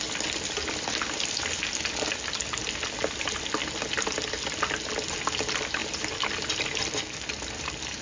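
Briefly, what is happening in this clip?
Panko-breaded cutlets deep-frying in hot oil in a pan: a steady sizzle thick with small crackling pops, starting suddenly as the first cutlet goes into the oil.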